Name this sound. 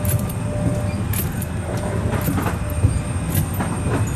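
footsteps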